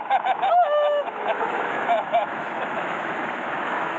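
A powerboat running at speed: a steady rush of wind and water noise over the open boat, with voices briefly over it in the first second or so.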